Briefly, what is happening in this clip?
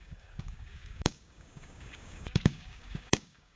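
Rifle shots from competitors along a high-power rifle firing line: sharp cracks at irregular intervals, about nine in all, some in quick pairs.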